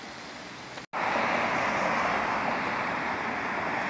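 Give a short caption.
Street traffic: cars passing on city roads.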